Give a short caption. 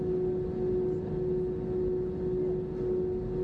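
Airbus A321 cabin noise while taxiing.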